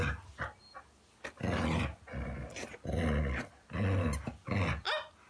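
Dog growling in play: a string of about six low growls with short pauses between, then a short high yip near the end.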